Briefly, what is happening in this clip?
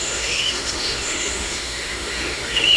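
Many birds singing at once, a dense chorus of chirps, whistles and trills.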